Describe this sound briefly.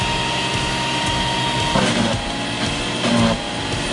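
Sun Joe 15-amp electric leaf mulcher running steadily, shredding thawed pogies (menhaden) into chum, with a faint motor whine and a few louder knocks as fish go through the blades.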